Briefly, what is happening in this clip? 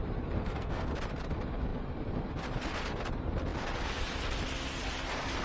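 Heavy wind buffeting on the microphone of a camera on a motorcycle riding at speed, with the bike's engine running steadily underneath.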